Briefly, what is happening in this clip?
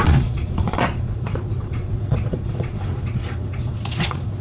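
Light taps, clicks and paper rustles of hands handling a white cardboard iPhone box and its paper inserts.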